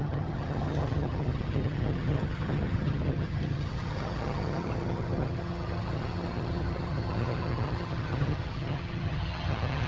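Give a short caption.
Steady wind rushing over a helmet-mounted microphone on a moving electric ride, with road and city traffic noise beneath it.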